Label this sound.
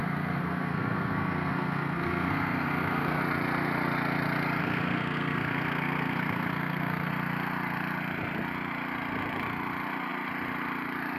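power weeder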